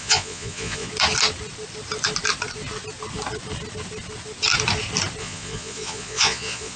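Hobby knife blade nicking and scraping through the covering film on a model airplane's fuselage: a few faint, short clicks and scratches with near silence between them.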